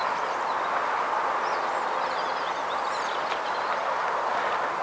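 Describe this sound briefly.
Steady rush of a fast-flowing stream.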